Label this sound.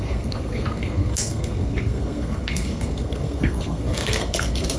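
chewing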